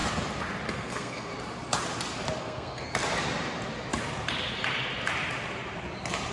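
Badminton rackets hitting a shuttlecock: a string of sharp cracks at irregular intervals, echoing in a large sports hall, with a few short squeaks of shoes on the court floor.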